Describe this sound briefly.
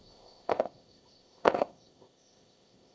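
Hands setting vegetables and small plastic jars down on a plastic chopping tray.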